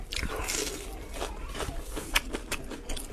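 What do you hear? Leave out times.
Close-miked eating sounds: crisp crunching bites and wet, clicking chewing of a crispy fried piece.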